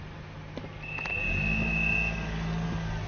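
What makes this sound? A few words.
car engine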